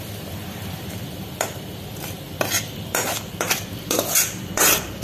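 Spoon scraping and knocking against a cooking pan as thick coconut burfi mixture is scraped out onto a steel plate. About ten sharp clinks and scrapes start about one and a half seconds in.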